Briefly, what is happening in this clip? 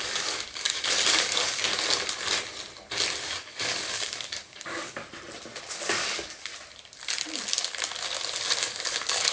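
Plastic packaging bags crinkling and rustling close to the microphone as latex garments are unwrapped and handled.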